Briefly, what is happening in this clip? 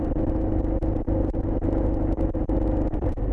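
Aprilia Shiver's V-twin engine running at a steady cruise, its pitch rising and falling gently with the throttle, over a constant low wind rumble.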